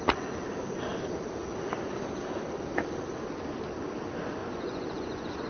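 Outdoor ambience with a steady high insect trill, broken by three light taps.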